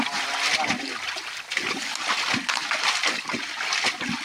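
Shallow muddy water splashing and sloshing as someone wades and gropes through it by hand, in irregular wet splashes.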